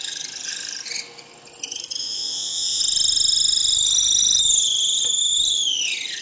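Drill press boring a deep hole in a wooden block with a long 1/4-inch bit. About one and a half seconds in, a loud high whine sets in, and near the end its pitch falls steeply as the machine slows.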